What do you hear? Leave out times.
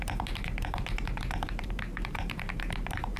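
Continuous fast typing on a Monsgeek M1W aluminium mechanical keyboard fitted with modded KTT Kang White linear switches on two-stage springs, with a polyfill mod inside the case. It makes a dense patter of keystrokes with a few brief pauses.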